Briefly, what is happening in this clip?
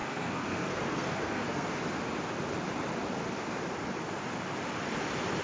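Sea surf breaking and washing up the shore: a steady rush of water noise that swells and eases gently a few times.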